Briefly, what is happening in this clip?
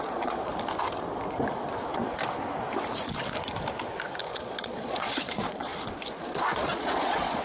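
A police officer's keys and duty-belt gear jangling, with clothing rustling, as he walks and gets into a patrol car.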